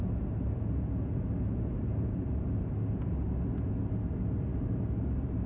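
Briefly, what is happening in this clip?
Steady in-flight cabin noise of a Bombardier CRJ200 regional jet: a constant low hum with a broad rush of airflow and its rear-mounted General Electric CF34 turbofan engines, holding an even level throughout.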